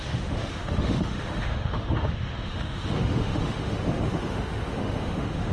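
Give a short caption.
Wind buffeting the camera microphone: a continuous, uneven low rumble that swells and dips.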